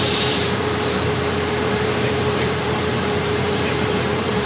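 Steady rushing noise with a constant hum from the glass furnace and electric fan running in a glassblowing workshop, with a short sharp hiss in the first second.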